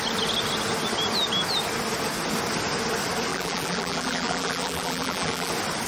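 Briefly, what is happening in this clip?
Steady rush of a river running over rocks.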